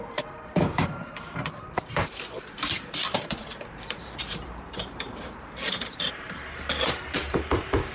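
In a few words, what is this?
tool handling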